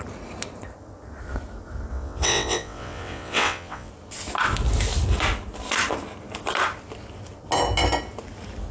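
A metal spoon clinking and tapping against small ceramic dishes and bowls while spices are measured out: about ten sharp clinks and knocks at irregular intervals, two of them ringing briefly.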